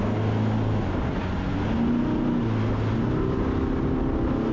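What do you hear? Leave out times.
Baysport 600 Offshore boat's engine running under way, its pitch rising and falling again and again as the throttle is worked through breaking waves on a bar crossing, with wind and rushing water around the hull.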